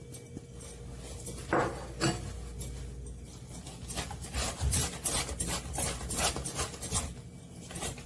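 Kitchen utensil knocking and clinking against a mixing bowl while fine rice rava is stirred into coconut-milk batter: two sharp knocks a little over a second in, then a run of quicker, lighter clicks.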